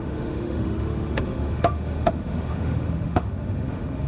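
Butcher's blade chopping beef on a wooden chopping block: several sharp, unevenly spaced strikes, over a steady low background rumble.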